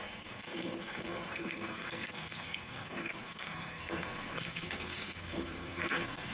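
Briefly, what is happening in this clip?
Batter-coated bhetki fish pieces deep-frying in hot oil in a wok: a steady sizzle with frequent crackling pops.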